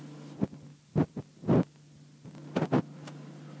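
Several dull thumps and knocks from the handheld camera being moved and handled, the two loudest in the first half and a quicker pair later on, over a steady low hum.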